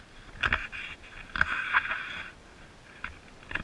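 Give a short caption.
Handling noise on a handheld camera: scraping and rubbing against the microphone.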